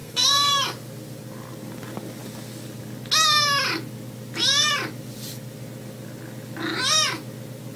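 Small kitten meowing four times, each a short high-pitched call that rises and falls, over a steady low hum.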